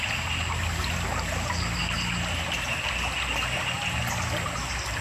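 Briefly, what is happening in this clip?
Small river flowing: a steady rush and trickle of water, with faint short high chirps now and then.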